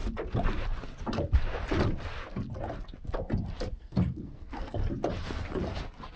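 Small waves slapping against the hull of a small fishing boat, an uneven sloshing with scattered knocks.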